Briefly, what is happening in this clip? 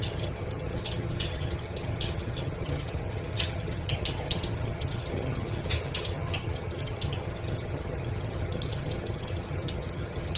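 Steady rain with water running and dripping, and many sharp ticks of drops striking close by. A faint steady hum lies underneath.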